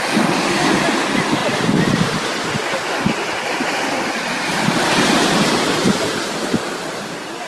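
Small surf breaking and washing up a sandy shore, swelling twice as waves run in, with gusts of wind buffeting the microphone.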